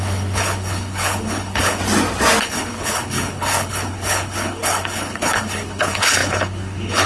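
Chef's knife dicing raw bacon on a plastic cutting board: a run of short chopping and slicing strokes, the blade tapping the board about twice a second.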